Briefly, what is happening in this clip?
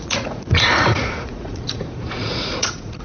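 Drinking from a plastic water bottle.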